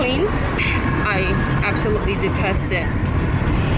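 Steady low road rumble inside a moving car's cabin, with a person talking over it.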